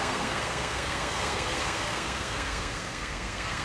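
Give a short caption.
Road traffic dominated by a Mitsubishi Fuso dump truck's diesel engine pulling across and past.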